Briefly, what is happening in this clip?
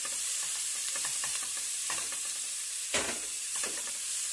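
Chopped onion and green tomato sizzling in oil in a nonstick pan while a plastic spatula stirs them, scraping the pan in short strokes.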